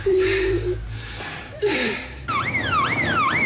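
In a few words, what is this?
siren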